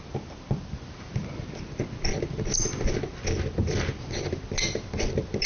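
Small Piko track screw being driven by hand with a precision screwdriver through model railway points into the baseboard: a run of about ten short, high squeaks and clicks as the screw turns and bites, starting about one and a half seconds in.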